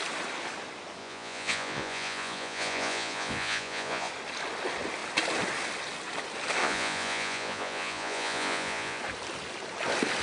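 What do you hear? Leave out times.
Paddle and freestyle kayak churning the water in repeated splashy surges during stalls and tipping moves, over a steady wash of moving water.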